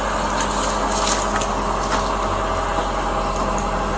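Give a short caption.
Small hatchback car's engine idling steadily, a low even hum heard from just outside the car, with a few faint clicks.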